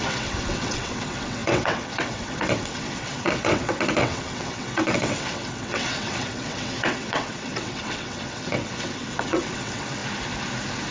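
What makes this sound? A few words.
frying food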